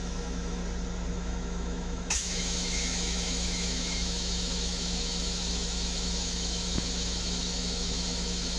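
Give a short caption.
Train restroom toilet being flushed: a sharp click.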